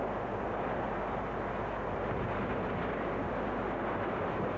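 Concrete colliery winding towers being demolished: a steady rushing rumble of collapsing masonry and falling debris. Just before the end a louder, deeper rumble starts abruptly.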